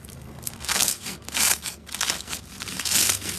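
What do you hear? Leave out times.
Blue bead slime, clear slime packed with small beads, squeezed and pressed by hand, giving repeated bursts of crunchy crackling and popping.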